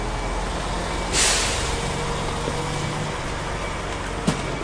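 Truck engine running steadily, with a short hiss of air, like an air brake, about one and a half seconds in and a sharp click near the end.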